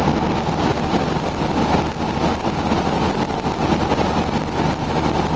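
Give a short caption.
Steady road noise of a car driving at motorway speed, heard from inside the car: an even drone of tyres, engine and wind, mostly low-pitched.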